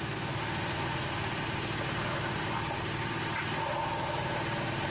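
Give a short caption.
Gas-engine air compressor running steadily at constant speed, a loud even drone, while it supplies air down the diver's hose.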